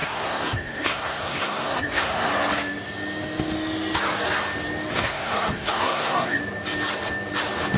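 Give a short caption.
Numatic tub vacuum cleaner running with a steady motor whine and rush of air as its nozzle is pressed and dragged over a cloth filter to suck out the dust. The airflow keeps briefly changing as the nozzle seals against the cloth and lifts off.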